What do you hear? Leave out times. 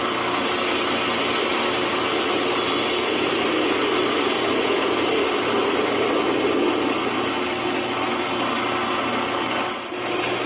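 Small metal lathe running with a turning tool cutting a hot-rolled 4140 steel pin.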